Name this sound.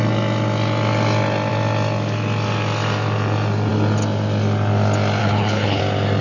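model airplane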